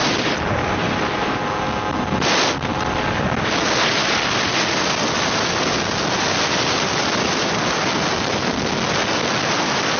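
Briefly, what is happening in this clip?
Motorcycle engine running at a steady pitch while riding.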